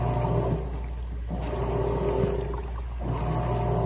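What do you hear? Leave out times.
Electrolux Turbo LTC15 top-load washing machine agitating.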